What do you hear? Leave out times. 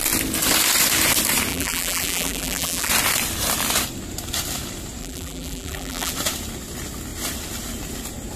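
Footsteps crunching through dry bamboo leaf litter while bamboo stems and leaves brush past, an irregular crackling.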